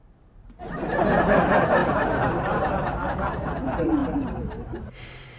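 Crowd laughter swelling up over about a second, holding for a few seconds, then fading away.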